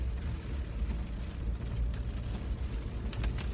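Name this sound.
car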